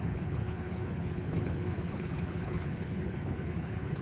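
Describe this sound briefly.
Engine and road noise of a moving vehicle, heard from inside the cabin: a steady drone with a low hum.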